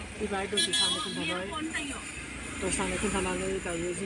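A man talking inside a moving passenger van over the steady low rumble of the engine and road, with a short toot of a horn a little under a second in.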